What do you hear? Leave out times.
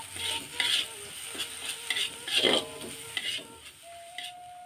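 Metal spatula scraping and clattering against a steel wok as chopped Chinese betel leaves, chili and egg are stir-fried, the food sizzling.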